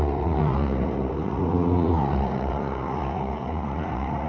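Racing motorcycle engines running hard, their pitch dropping sharply right at the start and again about two seconds in.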